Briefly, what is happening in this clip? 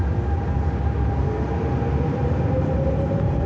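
RER A double-deck electric train pulling out of the station.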